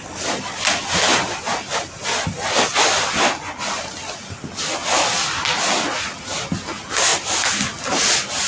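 Clear plastic stretch wrap on upholstered furniture crinkling and rustling as it is rubbed and brushed, in irregular scrapes, with a sharp tick about a second in.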